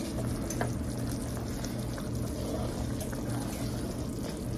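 Gravy simmering in a stainless steel skillet, bubbling steadily, while a metal spoon stirs it with a few light clicks against the pan.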